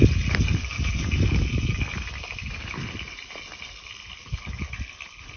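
Wind gusting across the phone's microphone: an uneven low rumble, strongest at first and dying away after about three seconds.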